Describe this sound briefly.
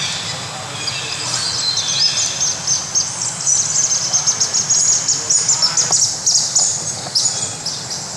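Outdoor ambience among trees.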